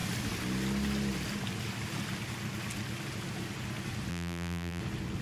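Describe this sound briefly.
A boat motor running steadily as the boat travels upriver.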